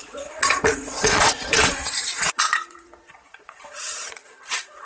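Metal engine parts and tools clanking and clinking as a Yamaha V80 two-stroke engine is handled during teardown, with a run of sharp knocks in the first two and a half seconds, then only faint handling sounds.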